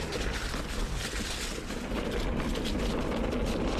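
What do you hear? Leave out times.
Mountain-bike riding noise: wind on the microphone and the tyres and bike rattling over the trail.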